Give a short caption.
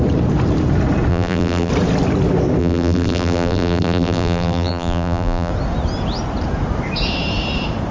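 Steady low rumble of wind and lapping water.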